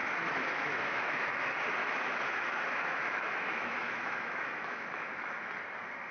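Audience applauding, the clapping dying away gradually.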